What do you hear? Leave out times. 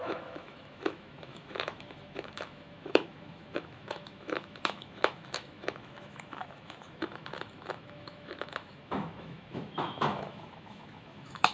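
Brittle baked clay chips being bitten and chewed close to the microphone: sharp, irregular crunches throughout.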